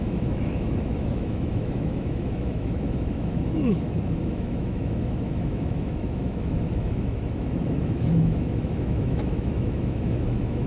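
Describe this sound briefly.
Steady road and engine noise inside a moving car's cabin.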